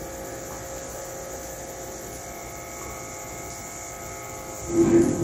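Automatic blood pressure monitor's small pump running as it inflates the cuff: a faint, steady hum. A short, louder sound comes about five seconds in.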